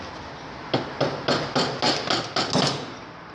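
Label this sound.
engine cylinder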